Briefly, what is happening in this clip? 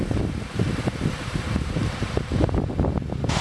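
Wind buffeting the camera microphone in irregular gusts.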